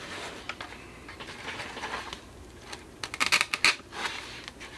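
Plastic model-kit parts being handled and picked up from a cutting mat: light clicks and rustles, with a quick rattle of sharper clicks about three and a half seconds in.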